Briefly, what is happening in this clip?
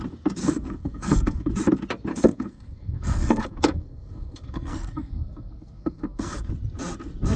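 Hands handling parts in a car's empty headlight opening.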